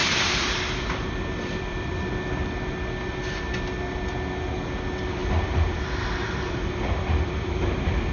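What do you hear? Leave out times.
Nankai electric commuter trains standing at a terminal platform.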